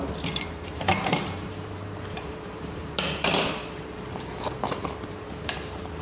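Kitchen handling sounds on a tabletop: about half a dozen short clinks and knocks of dishes and utensils around a stainless steel mixing bowl, mixed with the rustle of a plastic bag of flour being picked up.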